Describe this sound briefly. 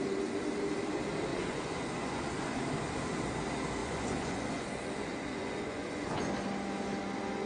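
Industrial textile printing machinery running in the factory.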